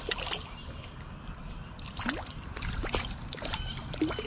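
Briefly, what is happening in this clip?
Outdoor pond-side ambience: a steady low rumble, like wind on the microphone, with scattered light clicks and knocks and faint high chirps.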